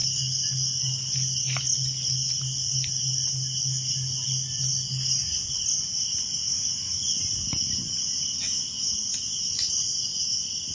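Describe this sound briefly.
Steady high-pitched chorus of night insects.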